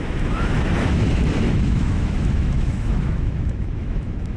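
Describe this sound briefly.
Wind rushing and buffeting over an action camera's microphone in paraglider flight.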